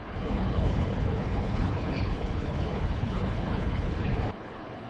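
Low, steady rumble of a moving escalator being ridden, cutting off abruptly near the end.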